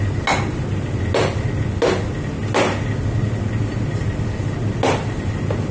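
Sharp knocks and clinks of coffee cups and a stainless milk pitcher being handled on the espresso bar, five in all with a short ring after each, four close together and the last a couple of seconds later, over a steady low hum.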